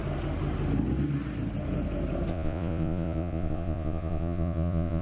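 LMM Duramax 6.6-litre V8 turbo-diesel of a lifted 2008 GMC pickup with a 5-inch straight-pipe exhaust, running steadily at low speed as the truck pulls in.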